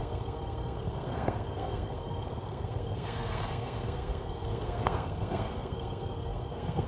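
Steady low rumble and hum inside a car's cabin, with a few faint clicks.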